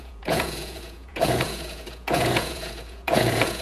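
Food processor pulsed in short bursts about once a second, its blade spinning through graham cracker crumbs mixed with melted butter and sugar for a cheesecake crust.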